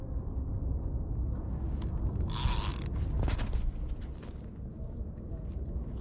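Spinning fishing reel being cranked, its gears creaking and clicking, over a steady low rumble. A short hissing burst comes about two seconds in, followed by a sharp click.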